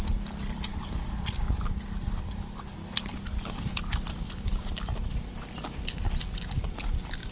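Close-miked chewing and lip smacking of people eating rice-paper rolls of papaya salad, a quick irregular stream of wet clicks over a steady low rumble.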